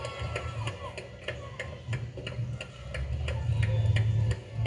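Table tennis balls ticking off bats and tables, a quick irregular run of sharp clicks, about three or four a second, from rallies at several tables at once, over a low hum.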